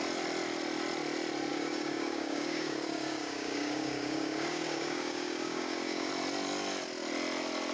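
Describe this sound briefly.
Yamaha TW200 dual-sport motorcycle's single-cylinder four-stroke engine running steadily while riding a dirt trail, its pitch holding nearly even.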